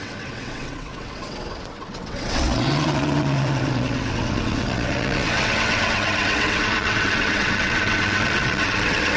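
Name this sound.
truck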